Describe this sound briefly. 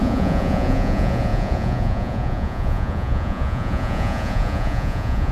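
Car driving at highway speed.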